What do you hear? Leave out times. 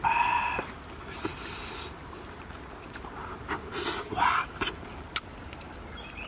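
Close-up eating sounds: fingers tearing apart steamed turtle meat and a mouth chewing with wet smacks. Scattered sharp clicks and a few short noisy bursts.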